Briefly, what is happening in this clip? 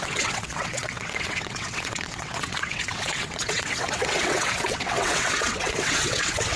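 Shallow floodwater splashing and trickling, with many small irregular splashes over a steady watery hiss.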